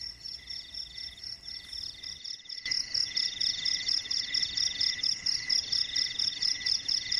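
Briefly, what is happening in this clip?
Night insects chirping in fast, even pulses, several at once at different pitches.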